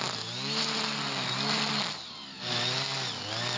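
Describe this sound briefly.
Petrol brush cutter engine running while it cuts grass, its pitch rising and falling as the cutting head bites into the stems.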